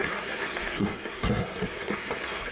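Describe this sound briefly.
Chicken wings deep-frying in hot canola oil, a steady dense sizzle and crackle.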